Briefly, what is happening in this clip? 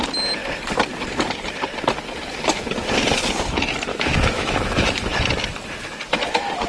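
Electric mountain bike ridden over a rough trail: constant rattling and clicking of the bike and tyres over rocks and roots, with low rumbles.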